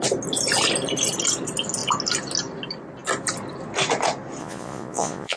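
Water poured from a plastic bottle into a glass mug: a steady splashing pour with a few louder, sharper splashes. It starts just after the beginning and cuts off suddenly near the end.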